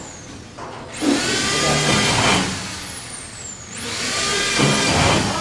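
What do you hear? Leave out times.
Corded electric drill boring into the sheet-metal trim of a prefab wall panel.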